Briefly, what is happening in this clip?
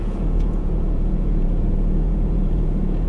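Car engine running with a steady low hum, heard from inside the cabin while the car moves slowly.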